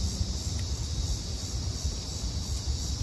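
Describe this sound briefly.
Steady, high-pitched insect chorus, such as crickets, over a low rumble of wind on the microphone.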